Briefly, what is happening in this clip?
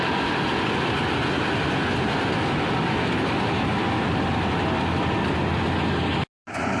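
Rice combine harvester running steadily as it cuts standing rice, its engine and threshing machinery making a dense mechanical drone.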